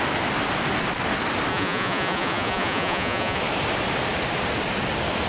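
Steady rush of water pouring over a low-head dam spillway into a shallow river.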